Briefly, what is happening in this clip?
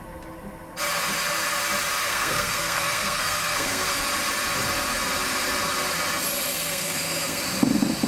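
Steam locomotive venting steam.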